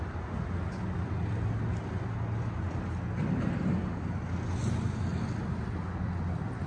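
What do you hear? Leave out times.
Street traffic with a large vehicle's engine running steadily.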